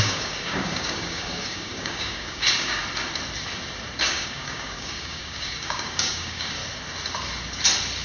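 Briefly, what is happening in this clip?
Paper and folders being handled at a meeting table.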